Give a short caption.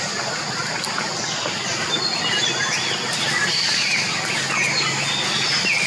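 Outdoor forest ambience: a steady high-pitched insect drone, with scattered bird chirps and a few brief louder calls.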